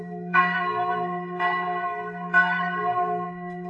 Le Bourg, La Hoguette, France - La Hoguette - Église Saint-Barthélemy
La Hoguette (Calvados)
Église Saint-Barthélemy
Volée - Tutti
11 September 2020, 11:30